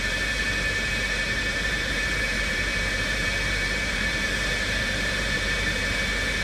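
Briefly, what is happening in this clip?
F-4E Phantom II's twin General Electric J79 turbojet engines running steadily at idle: a constant high whine over an even rush of jet noise, unchanging throughout.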